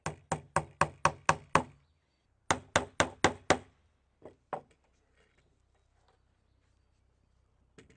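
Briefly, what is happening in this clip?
Small hammer tapping a clamp onto a barbed fitting in half-inch polyethylene irrigation tubing laid on wooden boards.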